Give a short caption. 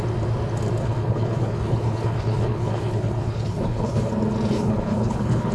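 Six-cylinder diesel engine of a 1998 MAN NG 313 articulated bus running under way, with a steady whine above the engine note.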